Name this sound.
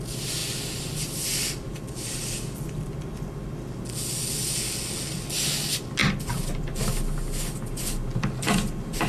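soldering iron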